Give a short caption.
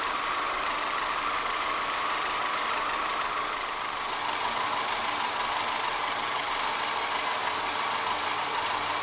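Vertical milling machine cutting under power feed: an extra-length half-inch end mill taking a side cut along a slot in a vise body, a steady motor and cutting sound.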